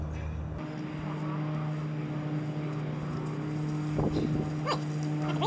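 A steady engine hum from an unseen machine, with a few brief sharp sounds about three and a half and four and a half seconds in.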